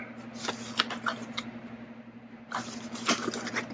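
Small cardboard box being opened and handled: faint scraping and rustling of cardboard with a few light taps, and a quieter pause a little past halfway.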